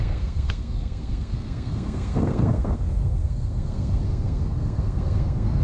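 Wind rushing and buffeting over the microphone while riding downhill, with a few brief, faint higher-pitched sounds about a second in and near the middle.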